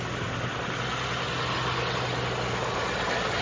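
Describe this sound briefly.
A convoy of military trucks driving past one after another: engines running and tyres on the road swelling and fading as each truck passes, with a steady whine from a drivetrain.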